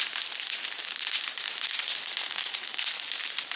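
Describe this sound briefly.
Dry leaves and twigs rustling and crackling, a dense, irregular run of crisp snaps and crunches with no steady rhythm.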